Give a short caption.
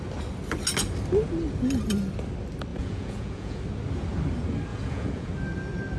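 Tableware clinking at a breakfast table.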